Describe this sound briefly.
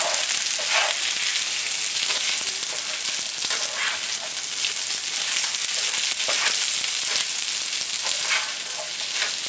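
Wide rice noodles, beef and broccoli sizzling in a frying pan, with a steady hiss, as a spatula stirs and scrapes through them in short strokes at irregular moments.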